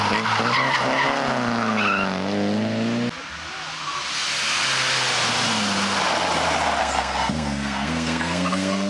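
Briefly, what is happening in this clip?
Historic rally cars driven hard through a tight hairpin, one after another: each engine revs up and down through the gears, with tyre squeal in the corner.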